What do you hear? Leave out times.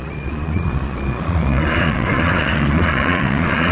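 Gatwick Express electric train passing over a level crossing.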